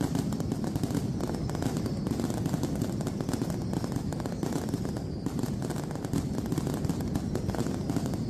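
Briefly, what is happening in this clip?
A dense fireworks barrage: aerial shells and firecrackers bang and crackle in rapid, continuous succession.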